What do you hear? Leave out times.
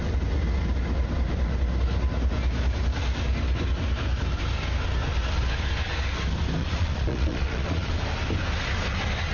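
Freight train of GE diesel locomotives passing close by on a curve.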